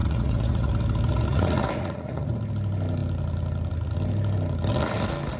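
Ford F-150's 5.4-litre Triton V8 running through a true-dual exhaust with high-flow cats and side-exit tips. It idles steadily and is revved briefly twice, about one and a half seconds in and again about four and a half seconds in.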